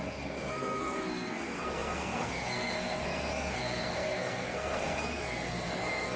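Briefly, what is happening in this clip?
Dyson cordless stick vacuum running on thick carpet, a steady high motor whine that wavers slightly in pitch as it works, with a few brief sharp ticks.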